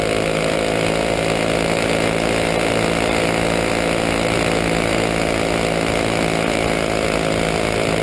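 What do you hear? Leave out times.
Racing champ kart's small engine running flat out at racing speed, heard close up from a camera mounted on the kart, its pitch holding nearly steady with small rises and dips.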